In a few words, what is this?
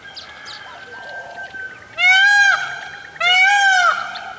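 peacock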